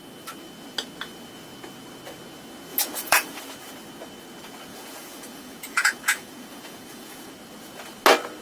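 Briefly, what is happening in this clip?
Scattered sharp clicks and knocks of hands handling a jar of bockwurst, twisting it open, and setting food on a plate.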